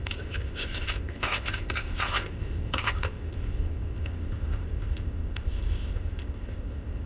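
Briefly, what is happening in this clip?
Scattered small metallic clicks and scrapes of a steel spring hook prying at a small spring on a copier's bypass-tray feed assembly.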